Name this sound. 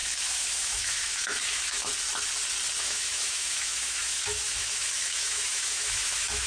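frying meat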